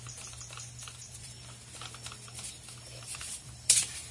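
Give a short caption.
An electric polisher being handled while switched off, a pad fitted to its backing plate: faint clicks.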